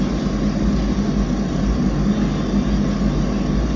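A steady, low, rumbling drone of continuous noise, even in level throughout, with a faint brief high blip near the end.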